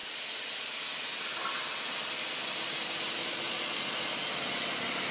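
300 A plasma cutter cutting 20 mm carbon steel: a steady hiss of the arc and the cutting air.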